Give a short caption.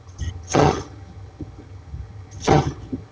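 Knife slicing pork on a plastic cutting board.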